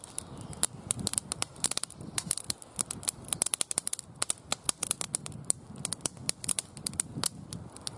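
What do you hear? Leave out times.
Small campfire of split kindling sticks and dry grass crackling, with a dense run of quick sharp snaps and pops.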